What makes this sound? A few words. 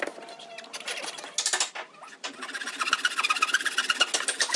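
power tool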